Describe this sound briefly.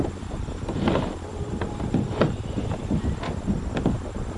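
Irregular light clicks and taps, about a dozen spread out, from hands working the fittings of a plastic kayak, over a steady low rumble.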